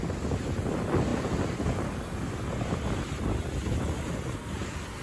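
Wind buffeting the microphone over the steady roar of a large waterfall.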